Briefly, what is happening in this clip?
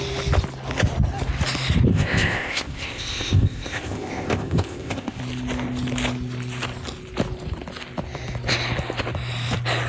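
Footsteps on a dirt mountain trail, a string of irregular scuffs and crunches, with faint voices and a steady low hum underneath.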